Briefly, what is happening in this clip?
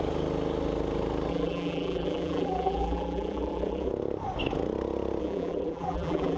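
Onboard sound of a go-kart engine running hard through a race. Its pitch drops briefly and climbs back about half a dozen times as the driver lifts off for corners and accelerates out again.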